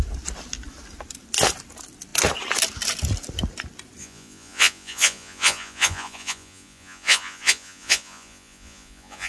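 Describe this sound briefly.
Knife cutting thin branches from a bare tree: sharp clicks and snaps in small groups of three or four.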